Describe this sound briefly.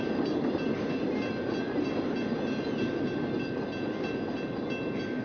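NGG16 Garratt steam locomotive's whistle sounding one short chord.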